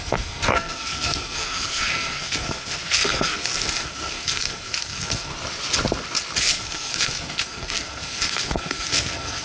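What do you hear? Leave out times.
Footsteps crunching through dry fallen leaves on a forest path at a steady walking pace.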